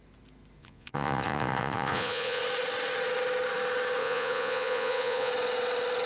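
Craftsman Professional 15-inch metal-cutting band saw cutting 1/8-inch cold-rolled steel plate. After a second of quiet room tone the loud sawing starts suddenly, and about a second later a steady ringing tone joins it and holds.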